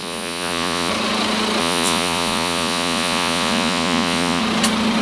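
A road vehicle's engine idling with a steady hum that grows slowly louder, and two faint clicks.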